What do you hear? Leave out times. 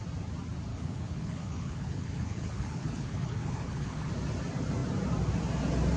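Steady outdoor background noise.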